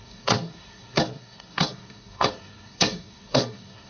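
Fluffy shampoo slime pressed rhythmically with the fingertips, giving a sharp squish with each press, seven evenly spaced presses a little over half a second apart.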